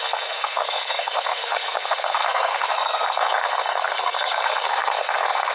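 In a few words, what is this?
plastic gloves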